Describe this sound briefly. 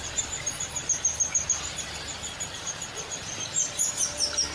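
Woodpecker calling.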